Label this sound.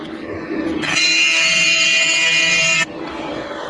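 TIG welder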